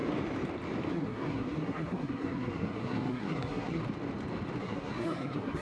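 Motorcycle running at road speed: a steady rumble of engine and rushing wind on the microphone.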